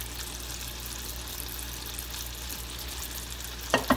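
Sugar-and-water syrup boiling in an aluminium pot with a steady bubbling hiss, cooked toward the hard-candy stage. About four seconds in, a metal spoon clicks twice against a small clear cup as a drop of syrup is dipped into water to test whether it hardens.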